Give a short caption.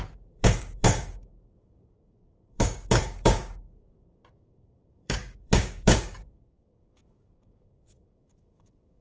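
Hammer tapping on a small steel cabinet hinge to tighten it, because it swings too floppy.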